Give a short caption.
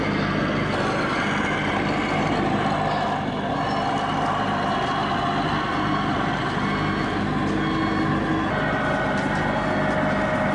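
Simulated truck diesel-engine sound from 1/14-scale radio-controlled trucks, running steadily.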